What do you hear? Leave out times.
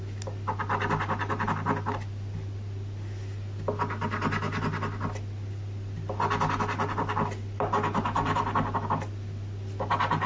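A coin scratching the coating off a Mega Cashword scratchcard on a table.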